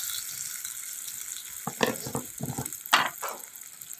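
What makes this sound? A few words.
frying oil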